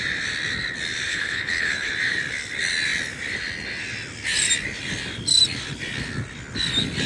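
Outdoor natural ambience: a steady high-pitched chirring, with two short sharp clicks about four and a half and five and a half seconds in.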